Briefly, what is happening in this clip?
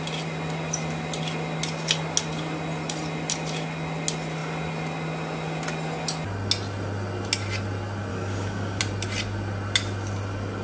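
Steel spoons clinking in irregular light clicks as chicken meatball mixture is scooped and shaped between them, over a steady low hum.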